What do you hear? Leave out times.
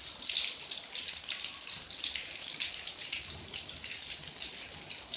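Heavy rain falling and splashing on a concrete and grass yard, a steady hiss with many small drop impacts.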